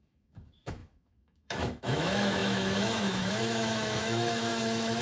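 Personal bullet-style blender starting up about one and a half seconds in, its motor whine rising in pitch for a second or so and then running steadily as it purees an onion, garlic and oil marinade. Before it starts, a few light clicks and a knock as the cup is set on the base.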